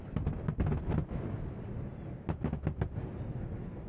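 Aerial firework shells bursting: a rapid volley of bangs in the first second or so, another cluster of bangs a little past the middle, over a low rolling rumble that fades near the end.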